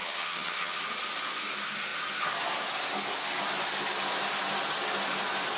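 Full stream of water running from a bathtub spout and splashing into the tub, the Moen single-lever valve opened to hot and cold to flush the plumbing through the tub after the cartridge was replaced. A steady rush, growing a little fuller a little under two and a half seconds in.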